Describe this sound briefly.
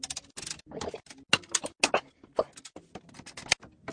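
Quick, irregular metallic clicks and taps as a spanner works a nut and bolt on the steel frame of a Kity 636 planer/thicknesser.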